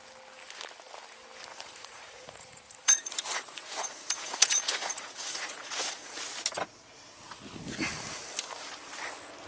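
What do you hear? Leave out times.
Scattered clicks, knocks and rattles of handled gear.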